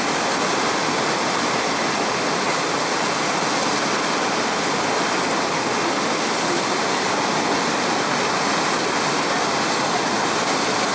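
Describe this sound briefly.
River whitewater rushing steadily through a breaking standing wave, an unbroken noise with no rise or fall.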